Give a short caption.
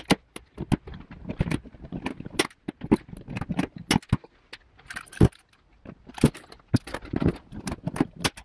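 Hand pop-rivet gun squeezed over and over, giving a run of sharp, irregular metallic clicks and snaps as rivets are set into a car bumper.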